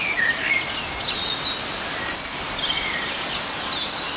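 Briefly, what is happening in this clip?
Outdoor ambience with small songbirds chirping and trilling on and off.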